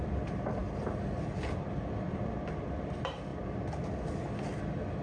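Steady low background rumble, with a few light clicks and knocks of a plastic measuring scoop against a ceramic bowl as flour is scooped in.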